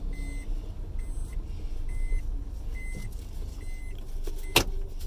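Car's in-cabin reversing beeper sounding short high beeps a little under a second apart over the low running of the engine. The beeps stop about four seconds in, as the car comes out of reverse, and a single sharp click follows near the end.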